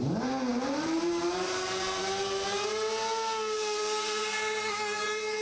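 Kawasaki 636 streetfighter's inline-four engine revved hard during a burnout, with the rear tyre spinning and smoking. The revs dip briefly near the start, climb to a high, nearly steady pitch, then drop away sharply at the end.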